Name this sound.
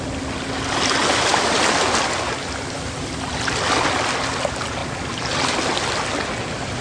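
waves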